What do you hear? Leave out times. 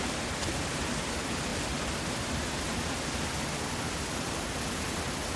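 Waterfall pouring into a rocky pool: a steady, even rush of water.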